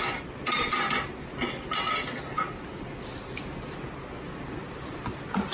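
Kitchen dishes and utensils clinking: a quick run of light clinks and taps over the first few seconds, then a pause and one more clink near the end.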